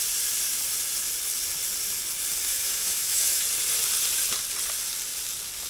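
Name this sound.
grilling steak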